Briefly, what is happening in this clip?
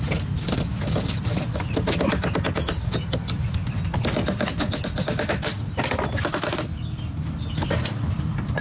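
Several quick runs of sharp, rapid taps, with pauses between them.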